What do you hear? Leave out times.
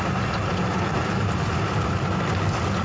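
Underground mine vehicle running steadily through a coal mine tunnel, a continuous low rumble.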